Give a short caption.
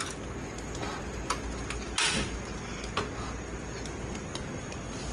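Pot of freshly salted water at a boil on a portable butane burner.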